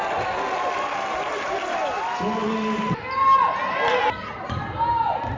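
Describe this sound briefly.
Basketball game sounds in an echoing gym: a ball bouncing on the court, short high squeaks and indistinct voices.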